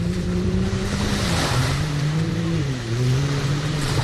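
Side-by-side off-road vehicle's engine running under throttle while driving through shallow surf: its pitch drops about one and a half seconds in, dips again near three seconds and climbs back. Splashing water hisses under it, heaviest around the middle.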